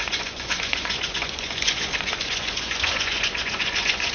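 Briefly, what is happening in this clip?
Dry barbecue rub sprinkled by hand onto raw chicken wings in a disposable aluminium foil pan: a soft, irregular run of fine ticks as the granules land.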